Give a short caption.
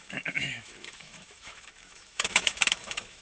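Domestic pigeons cooing in a loft.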